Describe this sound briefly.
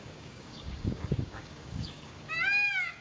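A flock of flamingos calling: faint scattered calls.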